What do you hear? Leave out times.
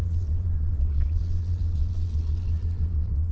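A steady low rumble, with a few faint ticks above it.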